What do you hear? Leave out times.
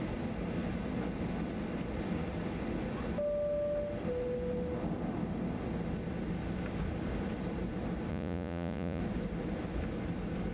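Steady cabin noise of a Boeing 737 taxiing: engine hum and rolling rumble.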